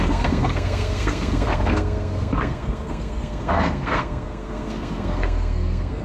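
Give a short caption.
Digger's diesel engine and hydraulics running steadily as the boom lifts and moves the bucket.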